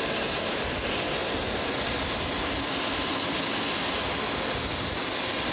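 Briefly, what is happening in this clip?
Turbine aircraft engines running at ground idle on the ramp as a single-engine turboprop taxis in: a loud, even roar with a steady whine.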